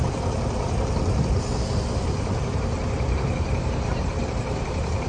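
Steady low engine rumble with a constant noisy background.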